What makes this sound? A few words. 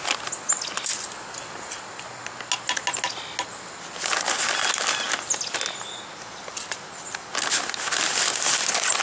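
plastic bag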